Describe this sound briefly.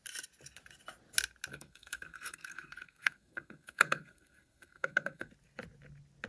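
Small screwdriver tip scraping and clicking against a hard plastic motor housing as it is pried at the seam, in scattered light clicks and short scrapes; the housing does not come apart.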